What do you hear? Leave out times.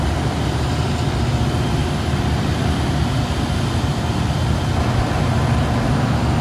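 Diesel freight locomotive idling with a steady low rumble.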